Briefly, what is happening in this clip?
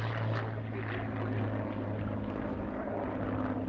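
A single-engine WWII piston fighter's propeller engine running steadily overhead, its note slowly fading as the aircraft flies away.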